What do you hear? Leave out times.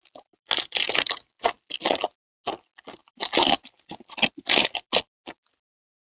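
Plastic-foil trading card pack wrapper crinkling and tearing as it is ripped open by hand, in a run of short crackling bursts.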